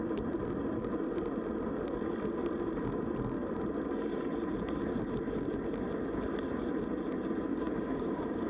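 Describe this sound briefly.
Steady rush of wind on the microphone and road noise from a road bicycle riding at speed, with a few faint clicks.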